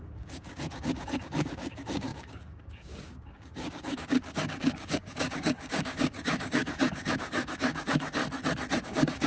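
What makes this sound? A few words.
scraping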